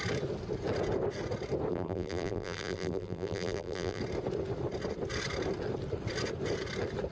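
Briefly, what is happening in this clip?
Bicycle riding over dusty ground, heard through a camera mounted on the bike: a steady rumble of tyres and frame with constant small rattles, and wind on the microphone.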